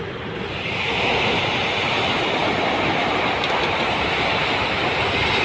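Surf washing onto a sandy beach: a steady rushing noise that swells about half a second in, with a faint low hum underneath.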